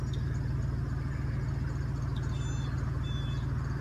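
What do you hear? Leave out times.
A steady low mechanical hum, with a few brief faint high chirps of small birds over it.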